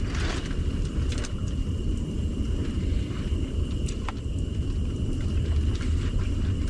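Steady low rumble with a thin, steady high whine above it and a few light clicks.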